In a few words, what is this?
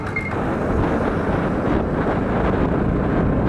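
motorcycle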